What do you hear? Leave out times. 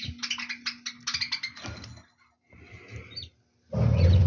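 Budgerigars chattering in rapid chirping bursts over a steady low hum.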